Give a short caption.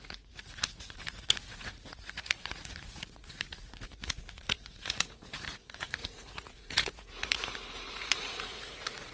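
Wooden snake puzzle being twisted by hand close to the microphones, its blocks clicking and rattling against each other.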